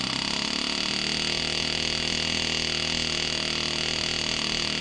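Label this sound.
air tool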